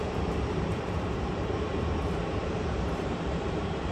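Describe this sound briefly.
Jet engines of taxiing airliners running steadily: a continuous, even roar with a deep rumble underneath.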